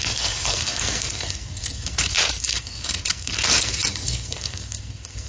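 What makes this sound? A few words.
dry leaves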